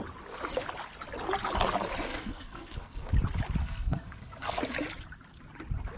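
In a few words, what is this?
kayak paddle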